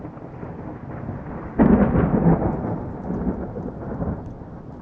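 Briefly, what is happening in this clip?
A thunderclap. A low rumble builds.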